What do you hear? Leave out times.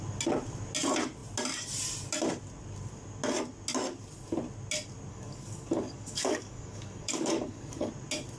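Shrimp sizzling in a large aluminium pot.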